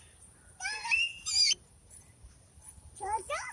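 A young child's high-pitched squeals that rise in pitch, twice: about half a second in and again near the end.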